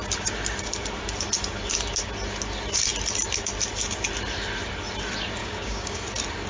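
Saw chain clinking and rattling faintly on its guide bar as the bar and chain are handled and fitted to a Stihl MS170 chainsaw, a scatter of small sharp metallic clicks in a few short clusters, over a steady low hum.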